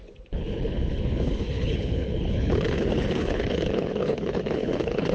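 BenchWheel electric longboard rolling over cobblestones: a loud, coarse rattle from its wheels that starts suddenly about half a second in, with a steady whine underneath. The board copes with the cobbles, though not smoothly.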